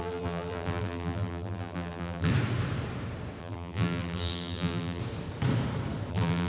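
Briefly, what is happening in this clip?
A basketball bouncing on a hardwood court in irregular thuds, with short high squeaks of sneakers on the floor and a low murmur of the hall behind.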